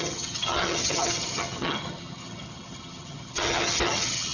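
Chopped onion and green chilli sizzling in hot oil in a frying pan, with a sudden louder burst of sizzling about three and a half seconds in.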